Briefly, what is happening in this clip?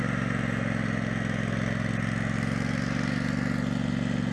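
Engine of a homemade 6x4 off-road lawn tractor running steadily under way, its pitch shifting only a little.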